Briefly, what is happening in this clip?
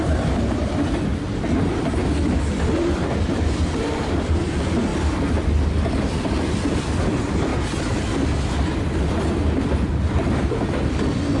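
Norfolk Southern freight train's hopper and gondola cars rolling past close by: a steady loud rumble of steel wheels on rail, with a continuous clickety-clack of wheels over rail joints.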